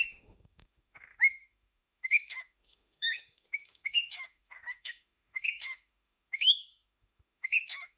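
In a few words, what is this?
cockatiel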